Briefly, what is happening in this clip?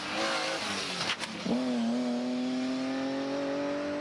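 Rally cars at full throttle on a tarmac stage, one after another, engines revving hard with the pitch climbing and dropping back at each gear change and lift off the throttle.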